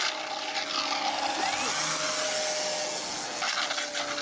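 Electric motors and propellers of E-flite Cessna 150 foam radio-controlled planes whining steadily, the pitch sinking slightly. Two short rushes of noise break in, one just after the start and one about three-quarters of the way through.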